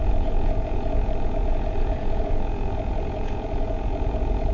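Steady background hum: a constant mid-pitched drone over a low rumble, with one faint click about three and a half seconds in.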